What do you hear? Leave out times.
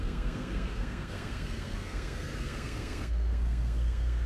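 Street ambience of road traffic on rain-wet roads.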